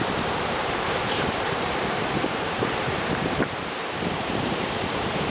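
Ocean surf breaking and washing ashore, a steady rushing noise, with wind blowing on the microphone. One short click about three and a half seconds in.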